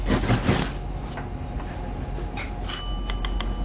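A small bell rings once, a bright ding about three seconds in that fades within a second, over steady kitchen room tone. In the first second there are a few soft pats, as floury hands are brushed off.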